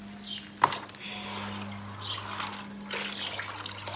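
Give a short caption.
Beans being washed by hand in basins of water: water sloshing, pouring and dripping in frequent short splashes, with a steady low hum underneath.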